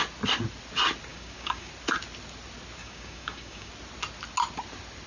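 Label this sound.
mouth sounds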